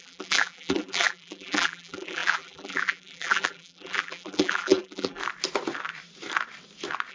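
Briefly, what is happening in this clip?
A rose of dry, brittle soap curls being crushed by hand, giving a quick run of sharp cracks and snaps.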